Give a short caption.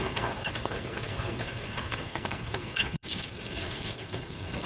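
A metal spoon scraping and tapping as it spreads tomato sauce over a pan-cooked pizza base, with scattered light clicks over a faint steady hiss.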